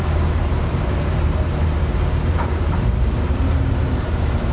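Diesel engine of a Shinkansen overhead-line maintenance vehicle running steadily at a low, even hum.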